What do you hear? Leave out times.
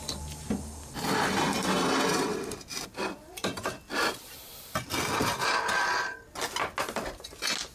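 Rusty steel tricycle parts being worked apart by hand: pliers and metal pieces clicking, tapping and clinking, with a couple of short stretches of scraping and rubbing.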